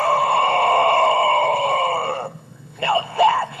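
Gund Roaring Rex plush toy's recorded voice giving one long drawn-out roar, slowly falling in pitch, that cuts off about two and a half seconds in. Brief speech follows near the end.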